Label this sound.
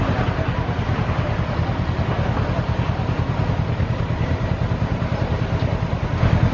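tugboat engine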